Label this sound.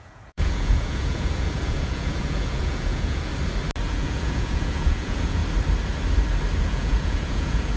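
wind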